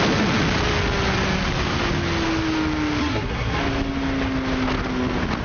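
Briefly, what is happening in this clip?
Onboard sound of a 2003 Kawasaki Ninja ZX-6R 636's inline-four engine at race pace.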